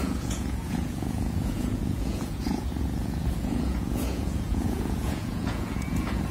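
Kitten purring softly, a low, steady, faint purr, with a few light scratchy clicks as it paws and mouths at a hand.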